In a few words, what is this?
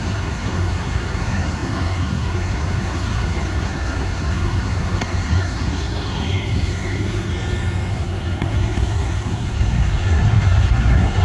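rail grinder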